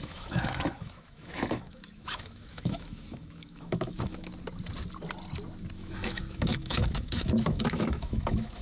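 A hooked fish splashing at the surface beside a boat's stern while it is landed by hand, with scattered knocks and thumps against the hull, busiest and loudest about six and a half to seven and a half seconds in. A faint steady hum runs underneath through the middle.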